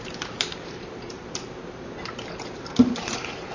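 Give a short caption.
A person chewing and biting into McDonald's double cheeseburgers: scattered soft clicks and wet smacks over steady room noise.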